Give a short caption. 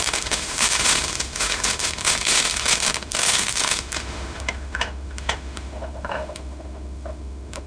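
Thin plastic wrapping crinkling as packaged disposable slippers are handled and picked up.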